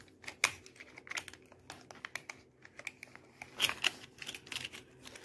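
Irregular clicks and taps of a camcorder and its small plastic parts being handled, with a few sharper snaps around three and a half and five seconds in.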